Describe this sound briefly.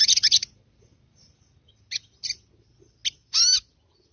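A sunbird (sogon) singing in bouts of fast, very high-pitched chittering trills.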